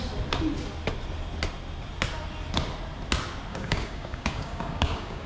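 Footsteps climbing a flight of stairs at a steady pace, about two sharp steps a second.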